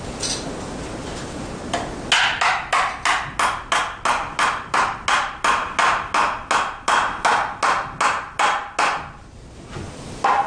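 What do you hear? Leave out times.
Wooden mallet rapidly tapping a tight tenon into its mortise, wood on wood.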